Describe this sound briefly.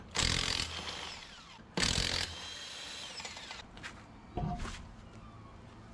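Cordless impact wrench zipping lug nuts off a truck wheel in short bursts.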